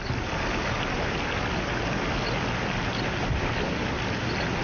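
Steady outdoor background rush, an even noise with no distinct events.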